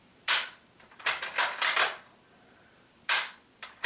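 Weatherby Mark V bolt-action rifle being cycled by hand and dry-fired on an empty chamber as a function check: sharp metallic clicks and clacks of the bolt and firing pin, in groups. There is a single click about half a second in, a quick cluster of several around one and a half to two seconds, and more near the end.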